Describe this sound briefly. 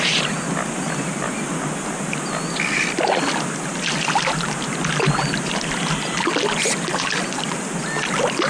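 A hooked trout splashing at the water's surface as it is played in on a fly rod: irregular splashes.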